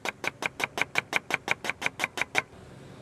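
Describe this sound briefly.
Kitchen knife sawing back and forth through the toasted crust of a filled bread loaf on a wooden cutting board.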